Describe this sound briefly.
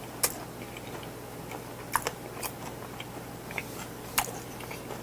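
Close-up chewing of raw gizzard shad (jeon-eo) sashimi, with irregular crisp, crunchy clicks as it is bitten and chewed, over a steady low hum.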